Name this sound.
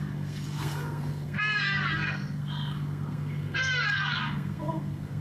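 monkey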